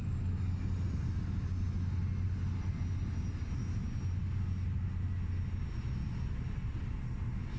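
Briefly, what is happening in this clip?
Single-engine turbine DHC-3 Otter floatplane in flight, its engine and propeller making a steady low drone heard from inside the cabin.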